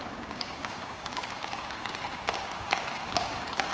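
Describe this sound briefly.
Hooves of a group of Icelandic horses clip-clopping on a wet asphalt road.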